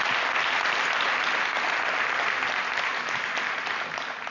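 Audience applauding: a dense patter of many hands clapping that fades away and stops shortly before the end.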